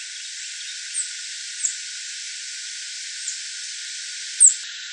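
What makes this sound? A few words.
bird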